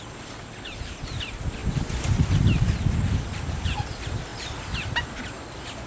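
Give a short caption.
Wild birds chirping in a wetland, many short high calls throughout, with gusts of wind rumbling on the microphone.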